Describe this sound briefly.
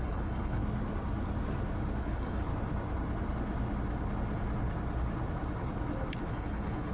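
The fishing boat's engine running steadily beside the engine room: a constant low rumble with an even hum.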